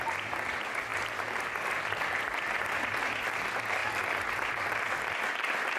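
Audience applauding steadily, a dense clapping with no breaks.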